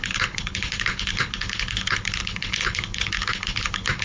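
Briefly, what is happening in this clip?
Continuous fast typing on a Haven TKL mechanical keyboard with Cherry switches (black housings, teal stems), an aluminium plate, a foam-filled case and GMK Lavender keycaps. It is a dense stream of crisp keystrokes, broken by a few short pauses.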